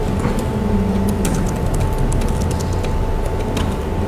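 Typing on a computer keyboard: a faint, irregular run of key clicks as a prompt is typed.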